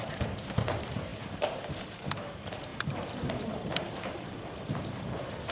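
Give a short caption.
Hoofbeats of a horse cantering on a lunge line over the sand footing of an indoor arena: an uneven run of low thuds with scattered sharp clicks.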